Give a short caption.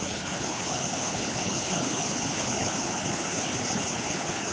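Sea surf breaking on a sandy beach: a steady wash of noise that swells and eases slowly.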